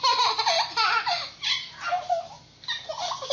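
A baby laughing and babbling in short high-pitched bursts, with a brief pause about two and a half seconds in.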